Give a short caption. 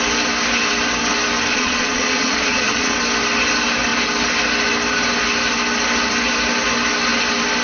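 Film projector running: a steady mechanical whir of motor and fan with several fixed humming tones.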